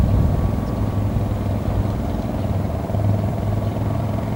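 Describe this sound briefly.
A steady low hum.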